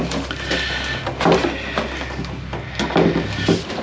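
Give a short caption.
Grey plastic push-fit water pipe and fittings being handled and pushed together: a string of irregular clicks and knocks.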